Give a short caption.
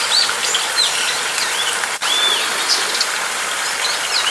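Outdoor ambience of small birds chirping and singing in short high calls, over a steady even hiss.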